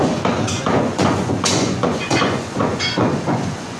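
Heavy meat cleaver chopping a piece of mutton on a round wooden log block: about ten sharp chops, two to three a second, stopping about three and a half seconds in.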